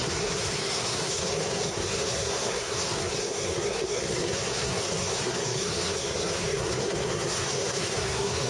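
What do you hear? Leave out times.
Fishing boat under way, its engine running with a steady drone, mixed with the rush of water along the hull and wind buffeting the microphone.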